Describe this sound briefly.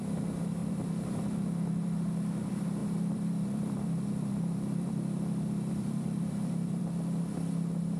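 Aprilia RS660's 659 cc parallel-twin engine through a Mivv Delta Race aftermarket exhaust, pulling at a steady cruising speed with an even, unchanging engine note, inside a road tunnel.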